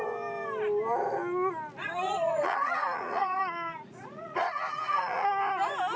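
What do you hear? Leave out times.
Several Siberian huskies howling and yipping together inside a car, a loud, unbroken chorus of overlapping calls that slide up and down in pitch.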